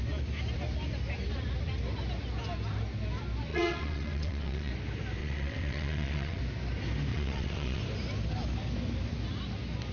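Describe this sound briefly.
Busy city street.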